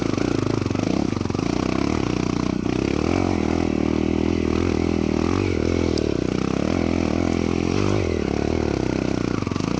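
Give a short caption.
Enduro dirt bike engine running steadily while the bike is ridden over a rocky trail, with a few sharp knocks.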